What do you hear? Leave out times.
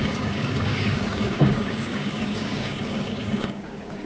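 Saucy chicken and peppers simmering in a wok on a gas hob: a steady bubbling hiss with a single sharper pop.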